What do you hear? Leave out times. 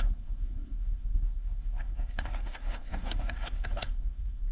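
An alcohol pad is scrubbed fast back and forth over the plastic keycaps of an HHKB Professional 2 keyboard, giving a dry, rasping rub.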